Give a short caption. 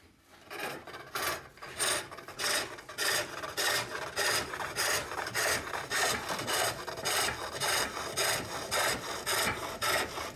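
Steel turning tool cutting wood on a foot-treadle pole lathe: a fast, regular rasping stroke as the tool bites on each downward treadle stroke.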